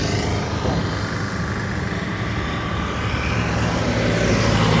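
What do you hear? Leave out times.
Road traffic passing close by.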